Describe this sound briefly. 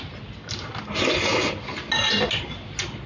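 Metal fork clinking and scraping against a glass baking dish full of food: a scattered run of sharp clicks.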